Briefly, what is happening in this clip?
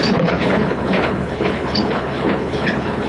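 Interior of an old bus under way: a steady low engine and road noise with constant irregular rattling and clacking of the body, seats and window frames.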